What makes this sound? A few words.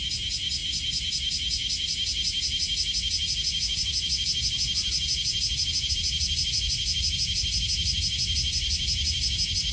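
insect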